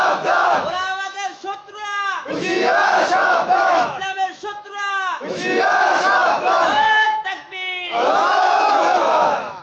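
Call-and-response chanting: a single man's voice sings a drawn-out line and a large crowd answers in loud unison, back and forth, with four crowd answers. The crowd's answers are the loudest parts.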